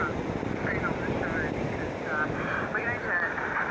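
Radio Australia's English shortwave broadcast on 9580 kHz coming from the small speaker of a Tecsun PL-660 portable receiver: a thin, faint voice half lost in static, over the steady rush of surf.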